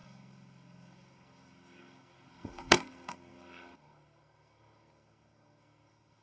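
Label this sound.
ball impact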